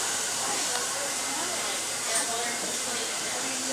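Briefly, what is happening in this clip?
Indistinct voices talking over a steady hiss, with three brief dropouts in the sound.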